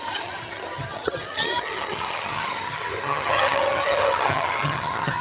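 Basketball dribbled on a hardwood court, a few bounces near the end, with a sharp knock about a second in. Arena crowd noise and voices calling out run throughout.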